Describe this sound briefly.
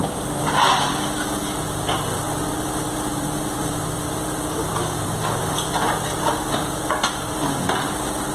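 JCB 803Plus mini excavator's diesel engine running steadily while its bucket digs into broken concrete rubble.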